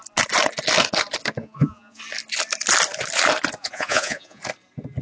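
Foil wrapper of a pack of baseball cards being torn open and crinkled, in two longer bursts of tearing and rustling with a pause between.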